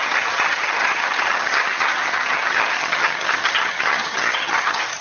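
Audience applauding: dense clapping from many hands that starts abruptly and dies away near the end.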